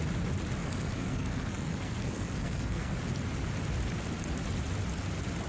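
Heavy rain pouring down onto a flooded street: a dense, steady hiss with a strong low rumble beneath it.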